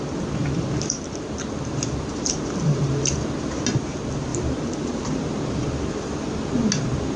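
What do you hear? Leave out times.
Close-miked chewing of a mouthful of food, with wet mouth smacks and sharp clicks at irregular intervals.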